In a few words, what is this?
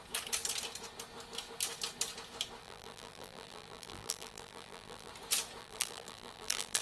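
router handling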